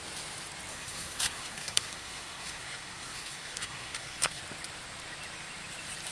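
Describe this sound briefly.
Rubber-tapping knife shaving a thin strip of bark along the tapping cut of a rubber tree: a few short, faint scrapes and clicks scattered through the quiet.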